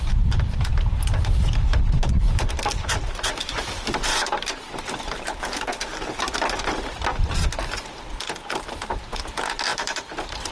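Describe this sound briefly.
Dry bamboo strips crackling and rustling as they are pushed and tucked by hand into the rim of a woven bamboo basket tray, with many irregular light clicks and a few low thumps.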